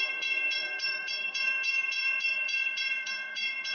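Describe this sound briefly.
Lead locomotive's air horn on an EMD F9A sounding two long blasts, one short and one long: the standard grade-crossing signal. Under it a crossing bell rings steadily.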